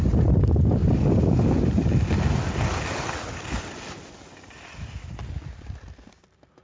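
Wind buffeting a phone's microphone with a rushing hiss during a ski run. The noise eases off and dies away sharply near the end as the movement stops.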